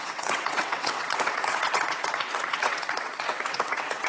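Audience applauding, many hands clapping in a dense, even patter.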